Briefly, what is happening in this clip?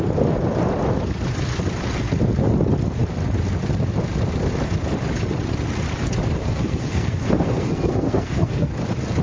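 Vintage tractor engines running steadily, with wind buffeting the microphone.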